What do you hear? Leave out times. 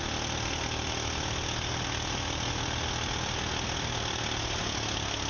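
Mini Cup race car's engine running steadily under way on a dirt oval, heard from inside the cockpit, with no large rises or drops in pitch.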